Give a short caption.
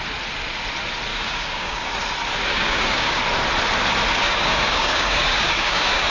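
SEPTA Silverliner IV electric railcar approaching over snow-covered track.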